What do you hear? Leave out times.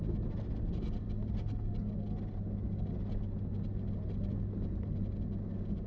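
Pickup truck driving on a snow-covered road, heard from inside the cab: a steady engine and tyre rumble with a low hum, and a few brief light knocks.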